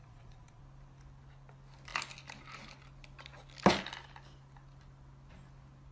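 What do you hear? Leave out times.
A cat pawing at and nosing into a small paper box, giving soft, scattered knocks and rustles.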